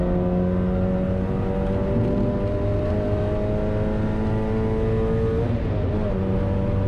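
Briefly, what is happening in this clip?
Mazda MX-5 NB 1.8's four-cylinder engine accelerating hard, heard from inside the cabin.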